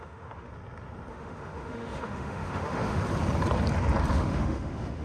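A car towing a pop-top camper trailer drives past on a loose gravel road. Its tyres on the gravel and its engine grow louder to a peak about three and a half seconds in, then fade as it moves away.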